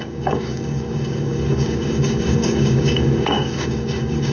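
Wooden rolling pin rolling out a stiff salt-and-flour dough on a plastic board, with soft rubbing and a few sharp knocks, the loudest about three and a half seconds in, over a steady low hum.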